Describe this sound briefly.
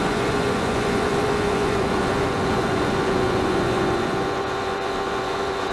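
Honda CBR1000RR Fireblade's inline-four engine holding high, steady revs at speed, over heavy wind rush.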